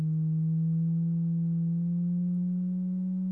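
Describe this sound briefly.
Sine test tone played through a Bose SoundLink Micro Bluetooth speaker, stepping slowly upward in pitch from about 70 Hz to about 200 Hz with faint overtones: a low-frequency sweep of the speaker's bass response.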